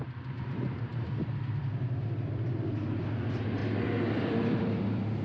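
1991 Volkswagen Jetta's engine and road noise heard from inside the cabin while driving: a steady drone whose pitch climbs over the second half as the car speeds up.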